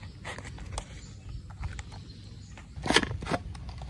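Plastic toy water gun being handled, with faint light clicks and a short run of louder plastic clicks and knocks about three seconds in.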